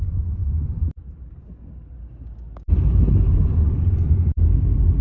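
A low rumbling noise in short stretches that cut off abruptly, quieter in the first half and loudest over the last half.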